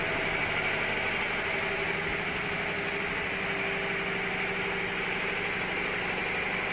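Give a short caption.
A machine running steadily with an engine-like hum, holding a few steady tones that shift slightly in pitch a few times.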